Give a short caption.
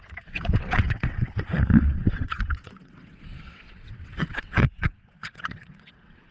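Sea water splashing and sloshing over a surfboard deck and the GoPro mounted on it, in irregular slaps and gurgles.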